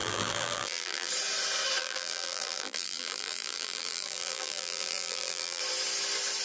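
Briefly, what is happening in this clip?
Handheld circular saw ripping a wooden board, its motor running under load.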